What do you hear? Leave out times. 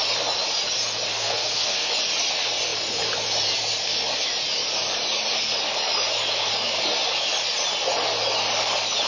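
Steady hiss.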